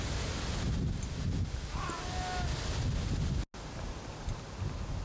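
Strong wind buffeting the microphone: a steady rushing noise with low, gusty rumbles that swell and fade.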